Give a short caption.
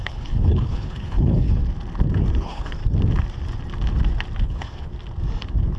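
Scott Scale 960 hardtail mountain bike ridden along a dirt forest trail: tyres rolling and crunching over the ground, with the bike rattling over bumps and wind rumbling on the microphone.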